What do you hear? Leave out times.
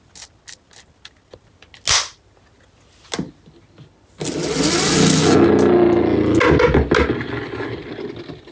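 LEGO parts clicking as they are fitted together, a few separate snaps.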